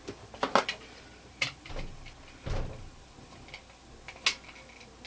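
Scattered sharp clicks and two dull knocks from a Kel-Tec Sub2000 Gen 2 carbine being handled and dry-fired as its trigger pull is measured with a trigger pull gauge.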